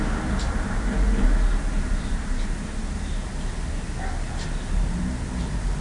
Room Ambience
Ambience, Bedroom, Indoors, Room